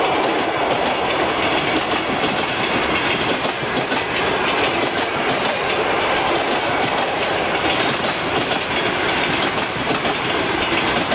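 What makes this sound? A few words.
passenger train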